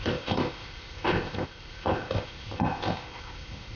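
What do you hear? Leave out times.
Sliced mushrooms and tomatoes sizzling in a nonstick frying pan as a spatula stirs and scrapes through them, with irregular knocks of the spatula against the pan.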